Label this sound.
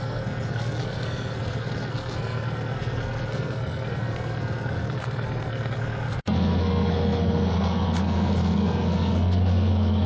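excavator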